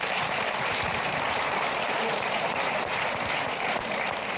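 Audience applauding, many hands clapping at once, fading near the end.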